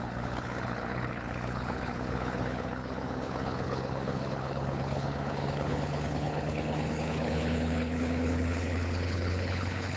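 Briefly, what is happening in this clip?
Scania 142's V8 diesel engine pulling a fully loaded log truck and trailer, its note rising slowly under load as the truck accelerates.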